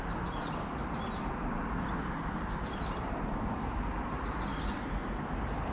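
A small bird calling over and over, short high notes that each fall in pitch, about two a second, over a steady low rush of wind on the microphone.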